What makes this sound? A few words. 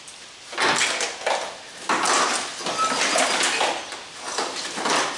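wiring harness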